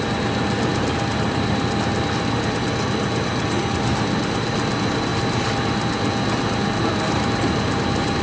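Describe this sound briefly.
FTPEG 1000 compound bubble film machine running steadily: a continuous mechanical whir with two steady tones, one a high whine, and a few faint clicks.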